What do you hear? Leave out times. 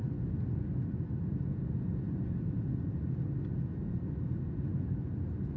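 Cabin noise of a Boeing 737-800 climbing out after takeoff: its CFM56 jet engines and the airflow give a deep, steady rumble with a faint, high, steady whine above it.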